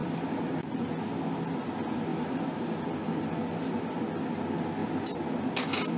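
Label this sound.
hammer on anvil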